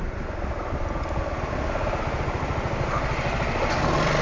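Honda Forza 350 scooter under way, its single-cylinder engine running beneath a steady rumble of wind and road noise on the microphone.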